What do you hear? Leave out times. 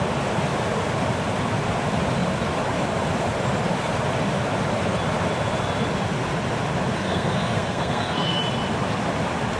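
Floodwater of the monsoon-swollen Arpa River rushing and churning: a steady, even noise of turbulent water.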